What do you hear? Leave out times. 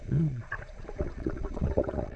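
Underwater sound picked up by a camera in its waterproof housing.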